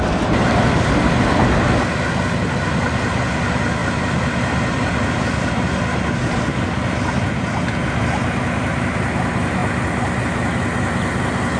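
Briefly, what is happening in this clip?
Passenger train running over a steel trestle viaduct: a loud rumble of the carriage wheels with many rail clicks and clatter.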